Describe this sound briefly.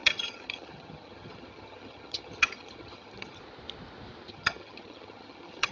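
Metal spoon clinking against a ceramic plate while scooping and breaking dahi puri: about half a dozen sharp, separate clinks.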